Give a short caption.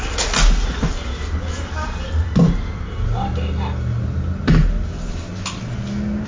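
Upper Deck SP Game Used hockey card pack being torn open and its cards handled.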